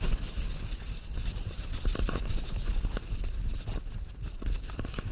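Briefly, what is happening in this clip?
Cross lug wrench clicking and knocking against the wheel nuts as it is fitted and turned, over a heavy low rumble and rustling from a jacket and movement on a body-worn microphone.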